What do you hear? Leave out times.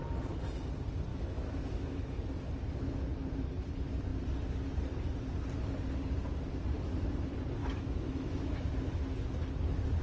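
Several CSX diesel-electric freight locomotives passing, their engines giving a steady low rumble and hum that grows slowly louder.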